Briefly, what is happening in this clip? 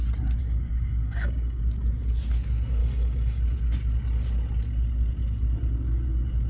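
Steady low rumble throughout.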